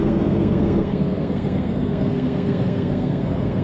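A steady engine hum that changes abruptly in tone and drops slightly in level about a second in, then carries on steadily.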